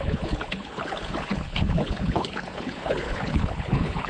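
Kayak paddle strokes in shallow river water: the blades dip and pull, with small splashes and drips falling off them, and some wind rumble on the microphone.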